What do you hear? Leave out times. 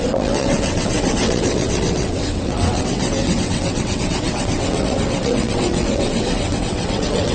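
Pencil scratching back and forth on paper in quick, even shading strokes.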